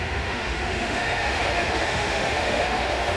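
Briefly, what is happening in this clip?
Czech Railways Railjet electric passenger train passing close by, its wheels running and clacking over the rails under a steady high whine.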